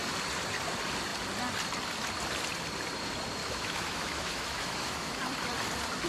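Stream water flowing, a steady, even rush.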